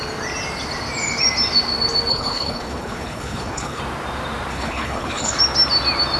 Martha-Stein-Weg, Bad Berka, Deutschland - In the Park in Spring
A binaural recording.
Headphones recommended for best listening experience.
Winds and bird calls, human voices and vehicular drones around the park.
Recording technology: Soundman OKM, Zoom F4.